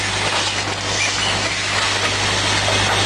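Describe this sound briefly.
Premade-bag packing machine running: a steady low electric hum under a continuous haze of mechanical noise, with a few faint ticks.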